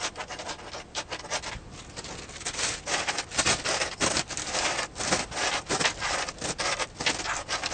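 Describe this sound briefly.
Small metal strap clasps clicking against one another and scraping on a cutting mat as they are slid aside by hand and counted.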